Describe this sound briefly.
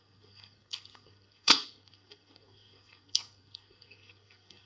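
Close-up wet mouth sounds of eating eba with egusi soup by hand.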